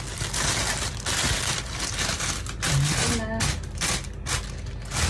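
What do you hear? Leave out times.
A thin plastic bag crinkling and rustling as a bread-roll sandwich is slipped into it and wrapped.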